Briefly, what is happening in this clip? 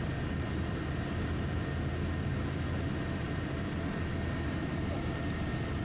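Steady engine and road noise heard from inside a moving tour bus: an even low rumble with a faint steady whine above it.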